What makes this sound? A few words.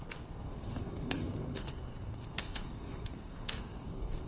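puppy claws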